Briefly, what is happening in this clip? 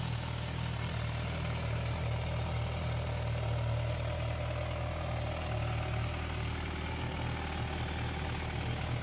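MV Agusta Brutale 1000RR's 998 cc inline-four idling steadily.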